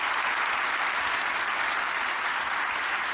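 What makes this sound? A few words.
applause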